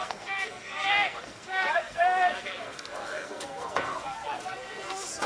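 Spectators chattering, several voices talking over one another with no words clear.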